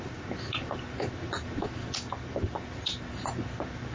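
Light, irregular clicks and taps, about three or four a second.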